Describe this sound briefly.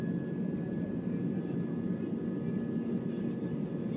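Airbus A320 jet engines at takeoff power during the takeoff roll, heard inside the cabin: a steady, loud rumble with a faint high whine held on one note.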